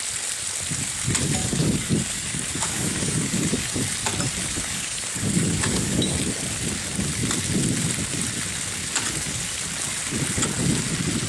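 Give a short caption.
A steady hiss throughout.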